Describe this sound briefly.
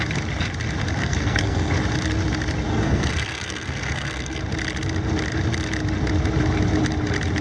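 Studebaker M29C Weasel tracked carrier on the move: its Studebaker Champion six-cylinder engine running steadily under way, with its tracks rolling over the grass. The engine note wavers slightly.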